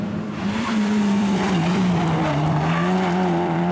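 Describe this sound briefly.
Peugeot 106 rally car's engine at high revs through a hairpin.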